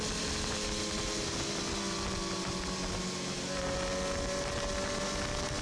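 Suzuki sport bike's inline-four engine running under steady throttle at highway speed, with wind rushing over the microphone; its pitch edges up slightly about halfway through.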